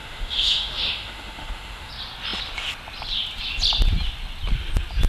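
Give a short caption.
Outdoor handheld ambience: low, uneven wind rumble on the microphone with scattered footsteps and knocks, and short bird chirps now and then.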